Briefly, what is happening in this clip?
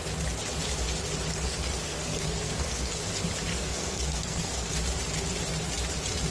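Small waterfall spilling down a rock face and splashing onto the stone below: a steady, even rush of falling water.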